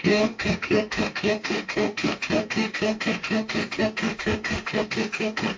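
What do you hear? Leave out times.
A Briggs & Stratton single-cylinder engine converted to steam operation runs on compressed air, with a rhythmic chuff of exhaust on every stroke.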